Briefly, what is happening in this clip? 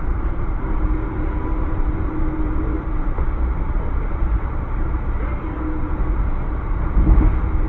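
Amtrak passenger train running at speed, heard from inside the coach: a steady low rumble of the car on the track with a faint hum.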